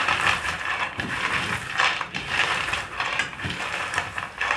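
Dry-roasted peanuts rubbed and rattled together between two hands on a plate: a dense crackling clatter of many small clicks as the papery red skins loosen and come away from the nuts.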